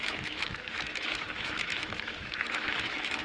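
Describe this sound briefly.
Mountain bike rolling over a dry dirt singletrack: a steady gritty crunch of tyres on grit and small stones, full of small clicks and rattles from the bike.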